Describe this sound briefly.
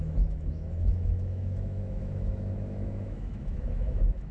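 Porsche 911 (992) flat-six engine with sports exhaust, heard from inside the cabin through a phone's built-in microphone as the car drives, its note rising and falling repeatedly as it accelerates and eases off.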